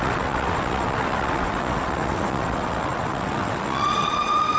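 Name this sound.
train whistle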